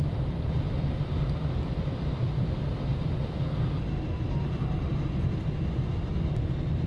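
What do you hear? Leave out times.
Steady low mechanical hum of workshop background noise.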